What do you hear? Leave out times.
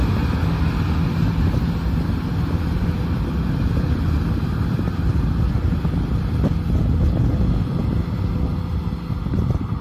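Kubota M6040SU tractor's diesel engine running steadily under load as it pulls a disc plow through a muddy paddy field.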